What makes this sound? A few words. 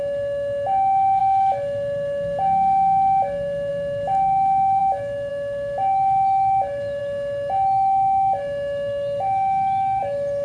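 level crossing alarm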